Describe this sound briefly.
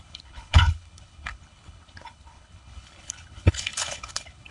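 Scattered knocks and scrapes of bark and stone being handled on the ground.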